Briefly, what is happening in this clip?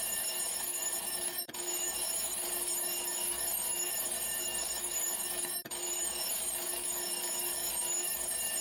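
Countdown timer's end alarm going off.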